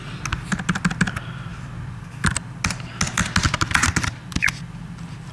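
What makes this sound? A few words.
computer keyboard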